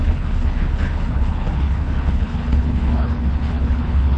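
Idling engines on a vehicle ferry's deck: a steady low rumble with a constant droning hum.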